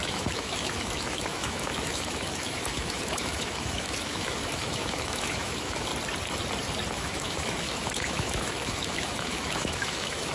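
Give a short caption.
Steady rain falling on a wide puddle covering a road: a dense, even patter of drops hitting the water, with a few sharper single drops standing out now and then.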